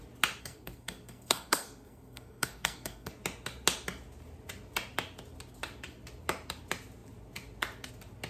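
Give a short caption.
Hands patting and pressing a ball of moist corn dough between the palms.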